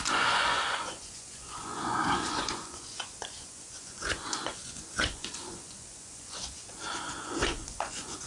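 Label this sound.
carving knife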